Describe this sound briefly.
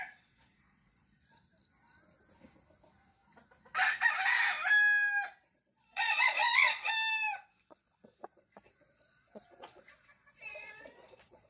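Roosters crowing again and again.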